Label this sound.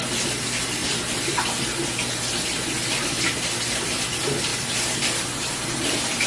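water tap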